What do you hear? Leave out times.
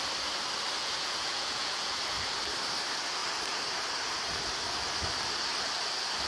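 Heavy rain pouring down steadily onto a paved courtyard, a continuous rushing hiss.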